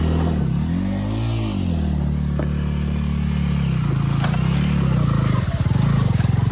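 Motorcycle engine being ridden through thick mud, the rider blipping the throttle so the engine revs up and falls back twice. Near the end the engine note turns into a fast, pulsing throb.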